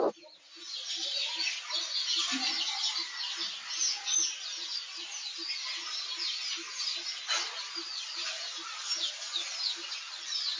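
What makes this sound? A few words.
birds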